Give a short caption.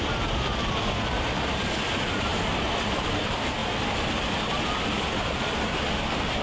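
Heavy rain pouring down.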